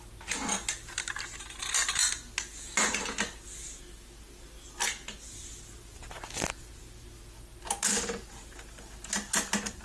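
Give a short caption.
Crocodile Dentist toy's plastic jaw and teeth clicking: scattered sharp clicks as the mouth is pried open and the teeth pressed down.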